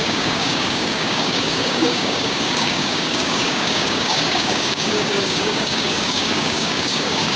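Heavy rain pouring down steadily, splashing onto a flooded street and the stall awnings overhead.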